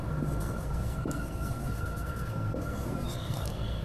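Whiteboard marker writing on a whiteboard: faint strokes with a few short taps as letters are drawn.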